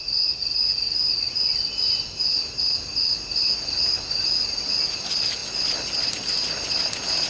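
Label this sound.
cricket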